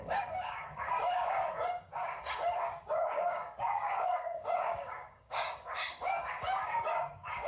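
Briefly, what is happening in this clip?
Dogs barking and yipping, rapid and nearly nonstop.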